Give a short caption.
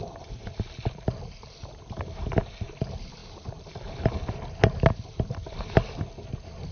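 Kayak paddle strokes splashing through the water, with many sharp knocks.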